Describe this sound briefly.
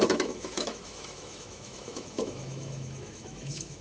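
Aluminium cooking pots knocking and scraping as cooked rice is tipped from one pot into another and a spoon works into it: a string of irregular metal clatters.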